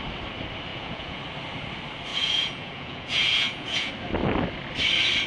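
Class 318 electric multiple unit rolling past with a steady rumble of wheels on rail. Four short screeching bursts of wheel squeal come in quick succession in the second half.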